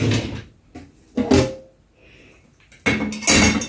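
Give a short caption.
Dishwasher wire racks rolling along their rails.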